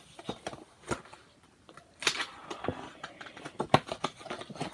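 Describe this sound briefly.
A picture book and a paper sheet being handled and their pages turned: paper rustling with scattered small taps and clicks.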